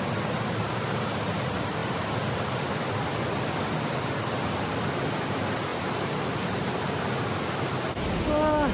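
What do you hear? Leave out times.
Cave waterfall: a steady, even rush of falling water.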